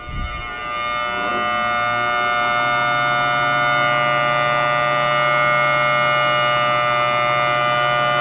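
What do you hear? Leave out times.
Homemade 3D-printed miniature Thunderbolt tornado siren sounding with its blower on and its horn held still.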